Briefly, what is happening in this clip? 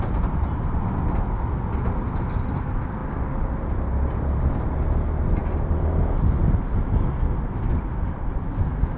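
Honda Forza 250 scooter riding slowly in dense traffic: its single-cylinder engine running steadily under a constant hiss of road and traffic noise.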